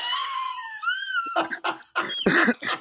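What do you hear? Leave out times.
Two men laughing hard.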